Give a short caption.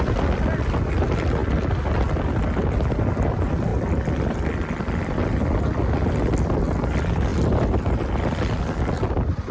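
Wind buffeting the microphone over a steady engine drone from vehicles on the move.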